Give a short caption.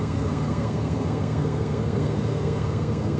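Ford 6.4 L Power Stroke V8 turbo diesel idling with a steady low rumble, running again with its twin turbochargers freshly reinstalled.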